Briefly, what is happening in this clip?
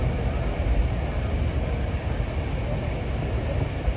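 Steady low rumble with a faint hiss behind it, with no distinct knocks or calls standing out.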